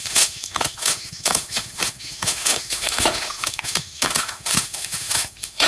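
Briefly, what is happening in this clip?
A freshly caught fish flopping and slapping on dry leaves and dirt.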